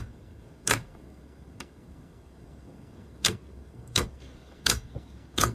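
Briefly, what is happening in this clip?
Hands pressing and squishing thick white slime, giving a dense run of crackling little pops.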